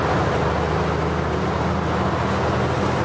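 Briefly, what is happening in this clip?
Inside a Sunwin city bus under way: steady engine drone and road noise. The engine note steps up or down in pitch a few times.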